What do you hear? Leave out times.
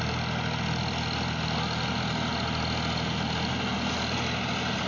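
John Deere 5050 tractor's three-cylinder diesel engine running steadily under load as it drives a rotavator tilling the field.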